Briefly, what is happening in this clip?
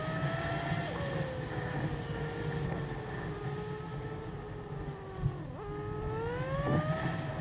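Motorcycle engine heard from the bike itself.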